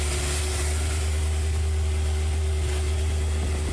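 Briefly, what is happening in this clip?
Suzuki GSX-R750 inline-four engine idling through its freshly fitted stock full exhaust.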